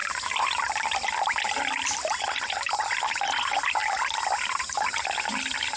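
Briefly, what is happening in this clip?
Water trickling from a miniature hand pump's spout into a small tin basin.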